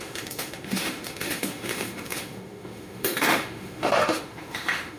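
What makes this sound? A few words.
spoon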